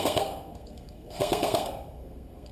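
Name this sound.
airsoft gun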